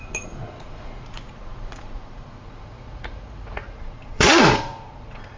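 A short burst of an impact wrench on a wheel lug bolt about four seconds in, its pitch falling as it winds down. Before it, a few light clicks of tools being handled.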